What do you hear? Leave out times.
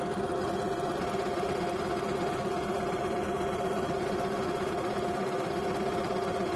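CNY E900 computerized embroidery machine stitching a design at a fast, even pace, with a steady mechanical hum under the needle's rapid rattle.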